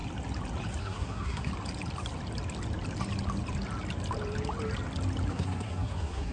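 Water trickling and pouring steadily, as from a swimming pool's overflow or circulation.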